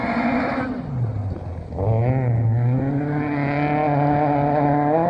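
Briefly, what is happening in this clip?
Rally car engine at full throttle, the pitch climbing through each gear and falling back at every shift and lift-off.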